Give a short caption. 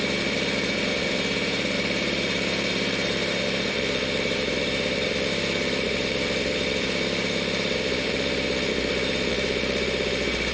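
Zenoah G23LH 23cc two-stroke engine with a high-compression head kit, running at a steady idle through its chrome expansion-chamber pipe. It is freshly started on race fuel, and its idle air has just been adjusted.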